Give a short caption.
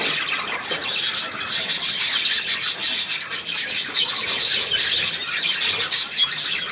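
Many budgerigars chattering and squawking together, a dense stream of quick, high chirps.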